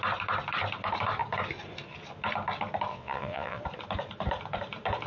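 Metal spoon clicking and scraping against a steel bowl as it stirs thick gram-flour batter, in quick irregular strokes with a brief pause about two seconds in.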